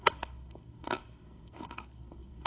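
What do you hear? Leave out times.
A chunk of Belgorod edible chalk being bitten and chewed.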